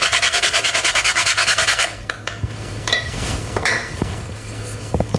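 Nutmeg grated on a small hand grater: quick, even rasping strokes that stop about two seconds in, followed by a few light knocks and taps.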